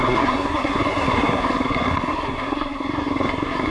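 GasGas 700's big single-cylinder four-stroke engine running under way on a dirt trail, heard from the rider's position, with a single sharp knock about two seconds in.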